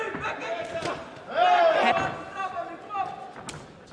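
Men's voices calling out during a kickboxing exchange, with one loud drawn-out shout about one and a half seconds in, and a single sharp smack of a blow landing near the end.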